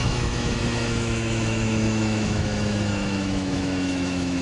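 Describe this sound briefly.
Small motorbike engine under way, its pitch climbing and dropping as the rider speeds up and slows.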